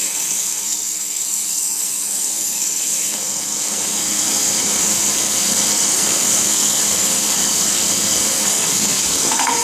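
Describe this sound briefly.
Belt grinder running with a steady high hiss of the abrasive belt while a small forged steel blade is ground to a Scandinavian bevel.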